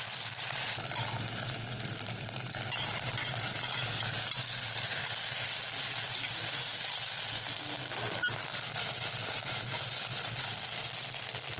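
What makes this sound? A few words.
frying pan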